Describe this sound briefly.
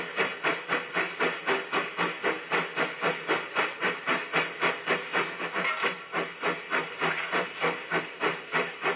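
Steam locomotive running and working steadily.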